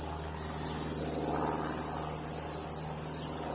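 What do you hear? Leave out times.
Steady, high-pitched, rapidly pulsing trill of crickets or similar insects, over a faint low hum of honeybees around an opened hive.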